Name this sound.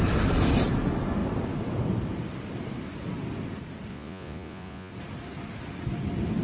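background noise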